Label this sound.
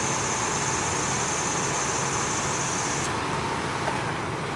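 hydraulic power unit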